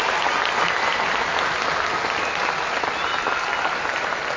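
Large audience applauding, the applause slowly dying down.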